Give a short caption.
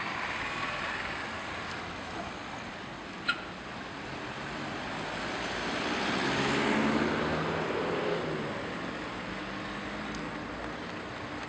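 Road traffic.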